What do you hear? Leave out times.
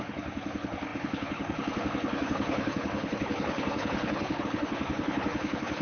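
Engine-driven circular saw on a mobile sawmill rig running steadily with a rapid engine beat while a log is pushed through the blade; it grows louder in stretches as the blade cuts into the wood.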